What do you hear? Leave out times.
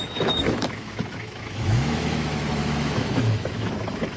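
Heavily loaded 4x4 crawling over rocks.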